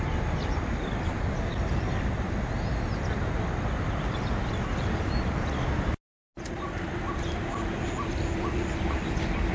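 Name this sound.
outdoor ambience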